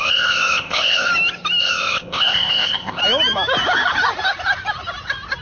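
A shrill, squealing laugh repeated about six times in quick succession, each squeal about half a second long and held at one high pitch. From about three and a half seconds in it gives way to messier, lower laughter.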